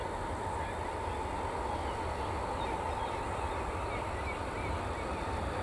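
BAe 146-100's four turbofan engines at taxi power: a steady jet whine over a low rumble. Short bird calls chirp faintly over it in the middle.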